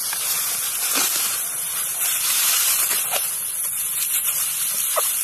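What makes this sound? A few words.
rooster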